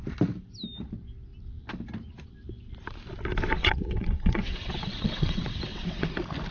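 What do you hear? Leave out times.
Irregular knocks and clicks of handled fishing tackle and a small boat's hull, over a steady low rush of wind and water.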